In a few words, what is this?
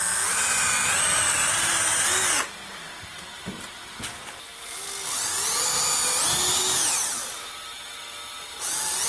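drill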